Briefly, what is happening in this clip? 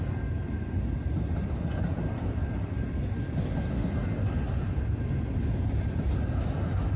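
Double-stack intermodal freight cars rolling past at speed: a loud, steady rumble of steel wheels on rail, with a thin high tone running through it and clicks over rail joints now and then.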